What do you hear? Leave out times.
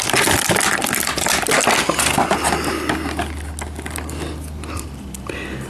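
Clear plastic toy packaging being crinkled and handled by hand.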